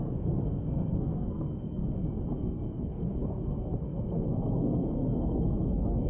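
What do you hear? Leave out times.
Thunderstorm: a low rumble of thunder dies away.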